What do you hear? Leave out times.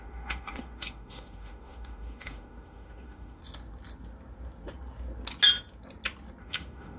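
Close-up chewing and biting of crispy batter-fried shrimp, with many small crunchy clicks.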